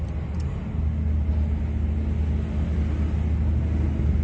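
A machine running off-screen gives a steady low hum that gets louder about a second in. Two light clicks come near the start.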